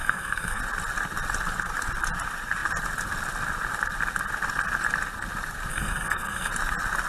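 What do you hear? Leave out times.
Mountain bike riding over a gravel track.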